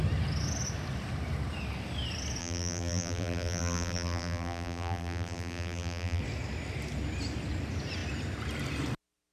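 Steady rush of muddy floodwater flowing through a flooded street, with a low rumble, and short bird calls several times over it. The sound cuts off suddenly near the end.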